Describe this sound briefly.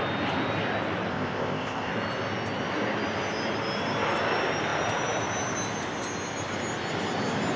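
The two GE CF34-8E turbofans of an Embraer 175 at takeoff thrust.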